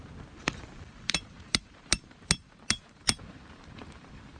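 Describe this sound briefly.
Rainwater pouring off the edge of a tarp awning.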